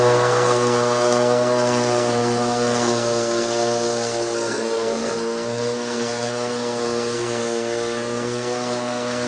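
Black & Decker electric lawn mower, powered from a 12-volt car battery through an inverter, running steadily with a pitched whir as it cuts tall, wet grass. It grows slowly fainter as the mower is pushed away.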